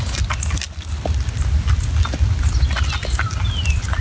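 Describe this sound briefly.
Wild turkey flock foraging on gravel: many small irregular clicks from pecking and footsteps, with a few short calls, over a steady low rumble.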